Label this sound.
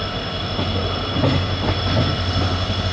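diesel locomotive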